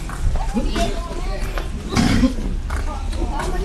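Background chatter of several people talking, with footsteps clicking on stone paving and one louder burst of sound about two seconds in.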